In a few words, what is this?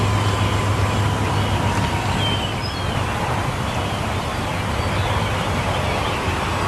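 model airplane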